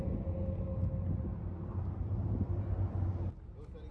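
Steady outdoor road-traffic noise with wind buffeting the microphone and faint indistinct voices; it drops off suddenly near the end to a quieter background.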